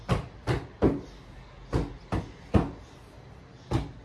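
Firewood being split: sharp chopping strikes on wood, three in quick succession, a pause, then three more, and the start of a third run.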